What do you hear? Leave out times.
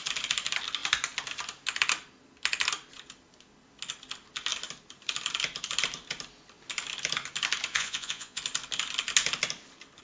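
Fast typing on a computer keyboard, in runs of rapid keystrokes broken by short pauses.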